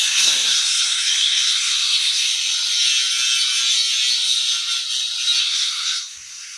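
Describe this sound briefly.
Stick (shielded metal arc) welding on steel: the electrode's arc crackling and hissing steadily.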